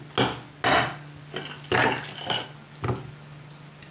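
A metal spoon clinking and scraping against a glass bowl of sticky slime and sequins: a series of sharp knocks, the loudest about half a second in.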